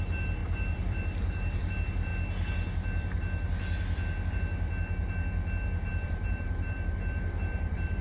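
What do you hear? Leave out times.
Ex-Guilford diesel locomotive 507 running with a steady low engine rumble and a faint steady whine.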